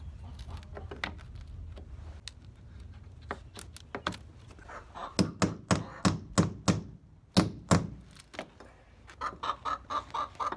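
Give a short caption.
Small crowbar prying and knocking at a wooden glazing retainer strip on a window frame.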